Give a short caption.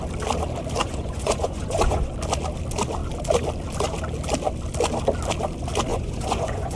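Sea water sloshing and lapping against the hull of a small outrigger fishing boat, steady throughout.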